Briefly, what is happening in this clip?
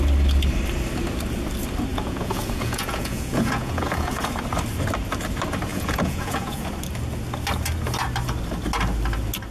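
Plastic wiring-harness connectors and loose wires being handled and plugged into the back of a car stereo head unit: scattered clicks, taps and rattles.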